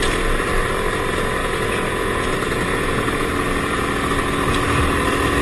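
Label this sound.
motorcycle engine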